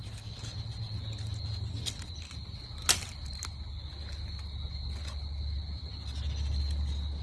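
Crickets or other insects trilling steadily on one high note, over a low outdoor rumble. Two sharp clicks break in, one about three seconds in and one near the end.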